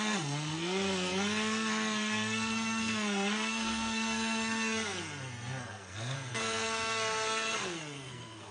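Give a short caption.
Gas chainsaw cutting into a pine trunk at full throttle, its pitch sagging under load.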